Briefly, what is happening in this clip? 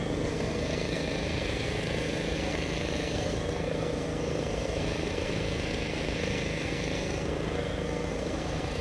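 Engine-driven water pump running with a steady, even hum of several tones.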